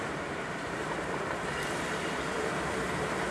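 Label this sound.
train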